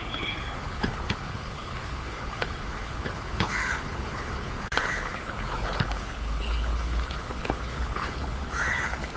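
A wooden spatula stirring a simmering chicken and vegetable curry in an aluminium pot, with a few light knocks against the pot. Crows caw in pairs, about three and a half seconds in and again near the end.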